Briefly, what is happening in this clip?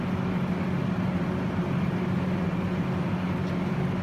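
Steady machinery hum: a constant low tone with a fainter higher one over a hiss, unchanging throughout.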